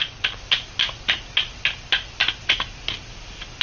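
A tarot deck being shuffled by hand, the cards making sharp, even clicks about three or four times a second.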